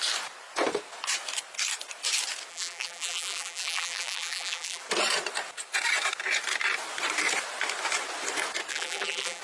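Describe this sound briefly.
Dense run of small plastic clicks, taps and rustles: contact-lens blister packs handled and set into a clear acrylic drawer organiser, with its small drawers pulled open.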